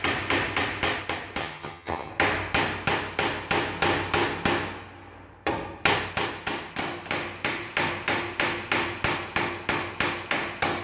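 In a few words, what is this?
hammer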